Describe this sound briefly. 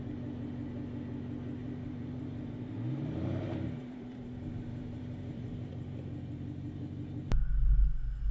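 BMW X5 xDrive50i's twin-turbo V8 running steadily as the SUV crawls over rough dirt.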